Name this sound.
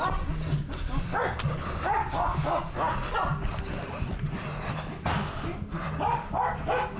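dog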